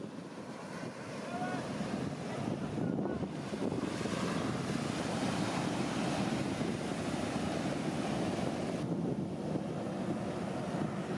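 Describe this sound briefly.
Heavy shorebreak waves crashing and whitewater rushing up the sand, with wind buffeting the microphone.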